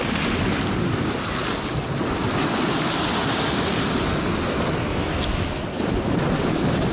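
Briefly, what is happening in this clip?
Sea surf washing and breaking over shoreline rocks, a steady rushing with swells, mixed with wind buffeting the microphone.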